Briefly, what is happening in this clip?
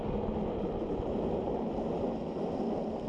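Steady, loud rush of wind and tyre noise from an unpowered gravity speed trike running fast downhill on asphalt, the wind buffeting the onboard microphone.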